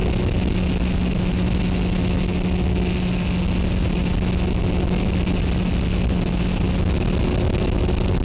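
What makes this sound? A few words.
model aircraft motor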